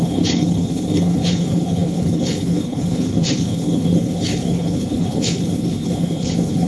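Steady low hum of a commercial kitchen, with a faint, regular click about once a second.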